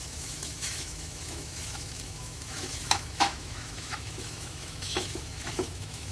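Steel spatula stirring and scraping mashed potato filling in a nonstick pan over a gas flame, with a few sharp clicks as the spatula knocks the pan, the clearest about three seconds in and again after five seconds.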